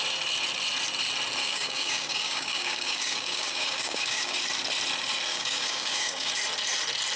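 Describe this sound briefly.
Wilesco live-steam model traction engine running and rolling over concrete: a fast, steady metallic clatter from its small steam engine, chain drive and metal-rimmed wheels.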